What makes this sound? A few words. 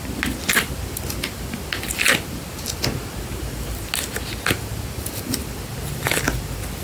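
plastic mold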